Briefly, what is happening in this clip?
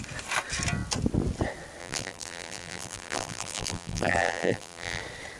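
Steel shovel blade repeatedly scraping and chopping into gravelly soil, with sharp scrapes and clinks as it strikes stones and lifts earth.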